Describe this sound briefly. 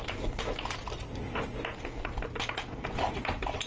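Hard plastic LEGO Technic parts clicking and rattling as hands push pins into beams and handle the model: a quick, uneven run of small sharp clicks.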